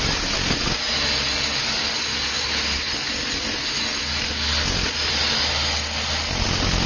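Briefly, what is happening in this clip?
Handheld electric demolition hammer with a long chisel bit hammering continuously against a concrete wall, chipping off the surface.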